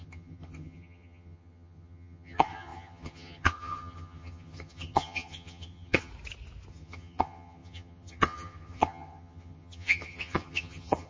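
Pickleball rally: paddles popping against a hollow plastic ball about once a second, quickening into a rapid exchange of volleys near the end.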